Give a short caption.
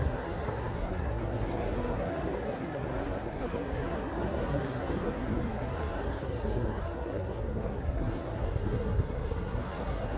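Sea surf washing and breaking against shoreline rocks, with wind buffeting the microphone.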